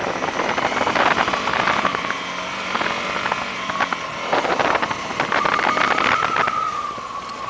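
Honda CRF250 Rally's single-cylinder engine running as the motorcycle rides over a gravel track, its note rising and falling with the throttle, with gravel crackling and ticking under the tyres.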